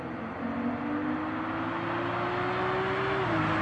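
Turbocharged BMW inline-six, catalytic converters still fitted, accelerating toward the listener and growing louder. Its pitch rises steadily, dips briefly about three and a half seconds in, then climbs again.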